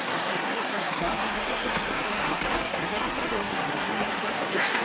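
Shallow mountain river rushing over rocks, a steady hiss of flowing water, with some low wind rumble on the microphone.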